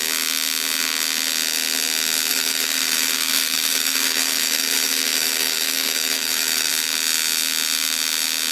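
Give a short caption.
TIG welding arc burning steadily with a continuous electric buzz and hiss, as silicon bronze filler wire is fed into a cast iron casting: bronze welding, where the base metal is only heated and wetted, not melted.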